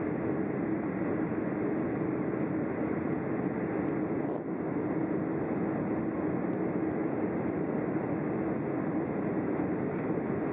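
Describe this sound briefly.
Steady cabin noise inside a Boeing 767 on its landing approach with flaps extended: the even rush of engines and airflow with a constant low hum.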